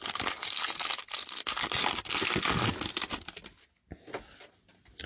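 Trading-card pack wrapper crinkling and cards being handled: a dense run of crackling and clicks for about four seconds, then a few faint ticks.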